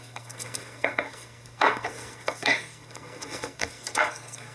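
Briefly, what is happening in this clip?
Chisel working a shallow hinge mortise in wood: irregular sharp clicks, knocks and short scrapes of the steel blade on the wood.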